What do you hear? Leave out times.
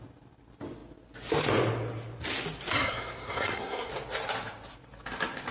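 Unpacking sounds: a cardboard box, tissue paper and plastic wrapping rustling and being moved.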